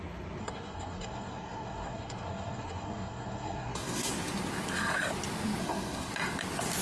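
Hot water pouring quietly into an enamel mug of coffee. About three and a half seconds in, waffles sizzle in a hot frying pan, with tongs clicking sharply against the pan a few times.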